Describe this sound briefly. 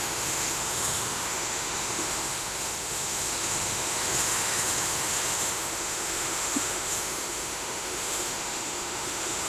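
Red spinach leaves sizzling and steaming in a hot karahi as they wilt: a steady hiss, with a few faint clicks.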